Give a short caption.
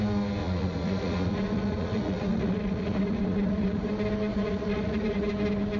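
DJI Phantom quadcopter's motors and propellers droning steadily, heard from a camera mounted on the drone as it climbs.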